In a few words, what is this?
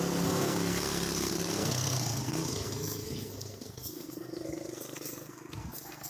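vehicle engine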